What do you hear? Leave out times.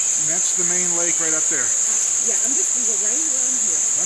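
A steady high-pitched insect chorus buzzes without a break.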